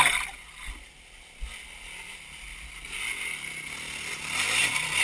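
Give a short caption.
Dirt bike engine revving up and down on a hill climb.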